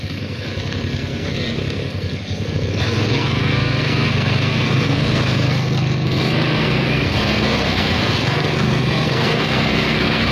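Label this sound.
ATV engine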